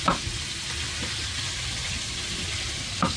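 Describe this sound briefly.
Pieces of shank and ribs sizzling as they cook in a pot, a steady frying hiss with sharp clicks now and then.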